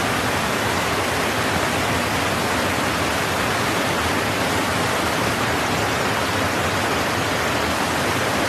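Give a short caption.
Steady, even hissing noise like rushing water or static. It does not change at all, even through the picture's cuts between scenes.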